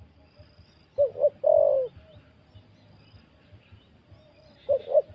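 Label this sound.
dove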